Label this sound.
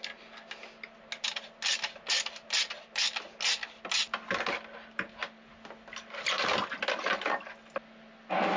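bilge pump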